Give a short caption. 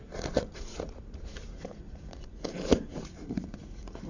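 Razor blade slitting packing tape on a cardboard parcel: a run of small scratches and clicks.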